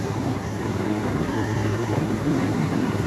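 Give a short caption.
Industrial brush-roller potato washing machine running steadily, its rotating soft brush rollers turning potatoes over as they move along the washer.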